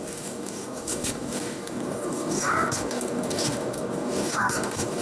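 Kitchen knife cutting around the core of a raw cabbage head on a wooden board: a run of crisp crunches and crackles as the blade goes through the leaves. Two brief, higher squeaks come about two and a half and four and a half seconds in.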